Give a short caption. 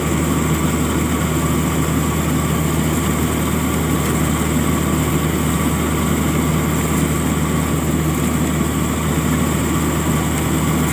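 Rice combine harvester running steadily while cutting and threshing, heard from on the machine: a constant engine drone with the whine of its machinery, unchanging throughout.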